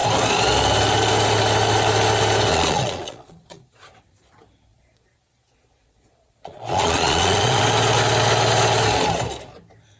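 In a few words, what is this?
sewing machine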